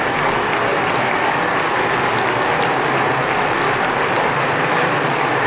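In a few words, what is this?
applause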